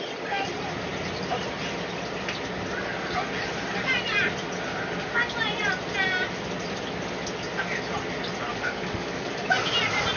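Aquarium water trickling and bubbling steadily in a fish tank, with faint voices in the background.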